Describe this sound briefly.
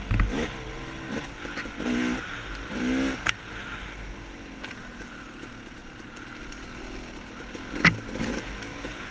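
Dirt bike engine revving up and down as it is ridden off-road, with a few sharp knocks along the way.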